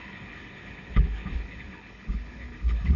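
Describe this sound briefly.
Wind buffeting and bumping on a bicycle-mounted camera's microphone while riding: a faint steady hiss.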